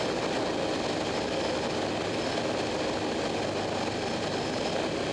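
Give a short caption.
Single-engine Sonex light aircraft in flight, its piston engine and propeller droning steadily as heard inside the cockpit.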